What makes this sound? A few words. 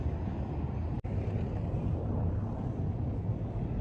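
background noise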